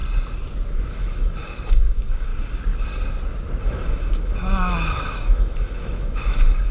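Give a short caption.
Wind on the microphone and sea water sloshing around a stand-up paddleboard.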